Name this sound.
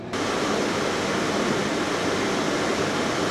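air curtain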